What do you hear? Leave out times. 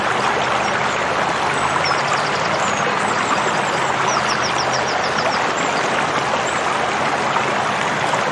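Steady, unbroken rush of flowing water, like a stream or spring outflow.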